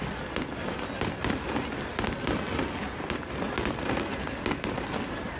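Fireworks display: about a dozen sharp bangs of shells bursting, spaced irregularly, some in quick pairs.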